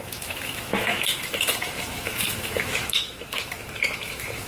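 Close-miked eating sounds of saucy lasagna pasta: irregular wet mouth smacks and clicks of chewing, mixed with a plastic fork working through the pasta on the baking sheet.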